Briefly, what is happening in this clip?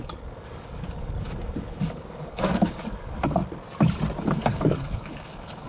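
Gear being handled on a plastic kayak: irregular knocks and clunks as the lid of a live-bait bucket is opened and a bait fish is dipped out with a small hand net, over a low rumble.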